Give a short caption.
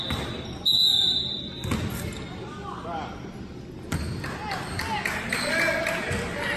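Spectators talking and calling out over a youth basketball game in a gym, with the ball bouncing on the hardwood court.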